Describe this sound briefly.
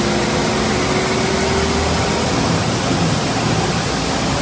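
Coolant spraying and splashing inside the enclosure of a Mori Seiki ZT1500YB CNC lathe as it machines: a steady rushing hiss.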